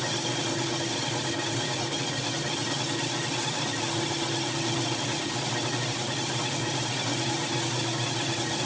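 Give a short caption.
A few light clicks of hands working at the chuck.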